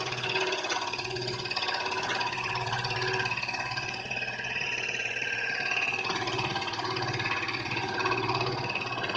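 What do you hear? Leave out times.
Scroll saw running steadily, its reciprocating blade cutting a thin wooden butterfly cutout as it is fed by hand, with a low hum that pulses evenly.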